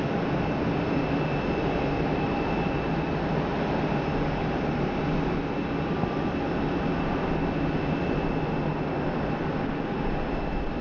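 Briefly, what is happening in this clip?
Rolls-Royce Trent 1000 jet engines of a taxiing Boeing 787: a steady rushing noise with faint whine tones.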